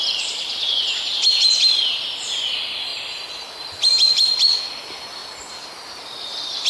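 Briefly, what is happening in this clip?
Small birds chirping.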